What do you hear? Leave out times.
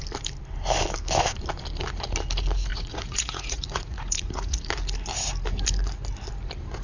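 Close-miked mukbang eating of rice noodles in spicy soup: chewing and slurping, with frequent sharp clicks of chopsticks and a spoon against the bowl.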